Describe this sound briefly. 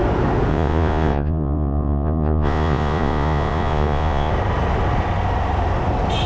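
Riding a motorcycle through city traffic: a steady mix of engine and road noise with other vehicles around.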